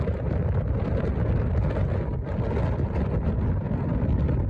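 Loud, steady rush of wind buffeting the microphone over the low rumble of a moving vehicle.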